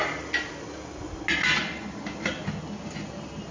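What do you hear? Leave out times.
Stainless-steel idli steamer pot and lid clanking and clinking as the lid is set on.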